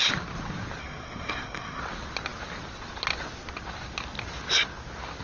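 Three short, sharp nasal sniffs close to the microphone, about half a second, three and four and a half seconds in; the first is the loudest.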